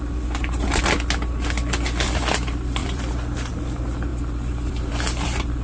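Sauce simmering in a cast-iron skillet: irregular small bubbling pops and crackles, thicker in a few short clusters, over a steady low hum.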